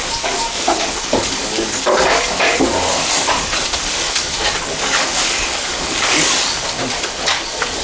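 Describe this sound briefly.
Barn stall sounds: a weanling Paint Horse colt shifting his hooves in straw and dirt bedding while being handled, with scattered rustles and knocks and a few short animal calls.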